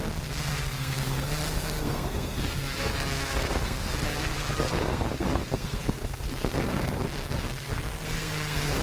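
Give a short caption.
Yuneec Typhoon G drone's electric motors and propellers running steadily, heard from the GoPro slung beneath it, with a low hum that shifts slightly in pitch as the drone manoeuvres and wind rushing over the microphone.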